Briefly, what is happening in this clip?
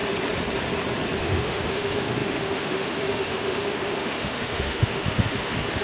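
Fish braising in sauce in a wok over a wood fire: a steady sizzle and bubble.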